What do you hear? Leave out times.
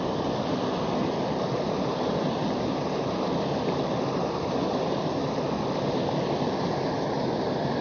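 River water rushing and splashing over a low rocky ledge close to the microphone: a loud, steady rush of white water.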